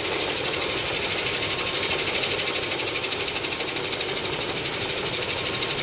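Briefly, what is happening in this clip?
Helicopter running close by: a steady, rapid rotor chop with a thin high whine over it.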